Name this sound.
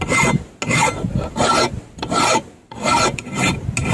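metal file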